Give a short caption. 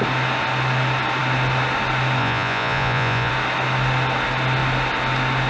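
Ender 3 Pro's Y-axis stepper motor driving the print bed, a quiet steady hum that breaks off briefly several times.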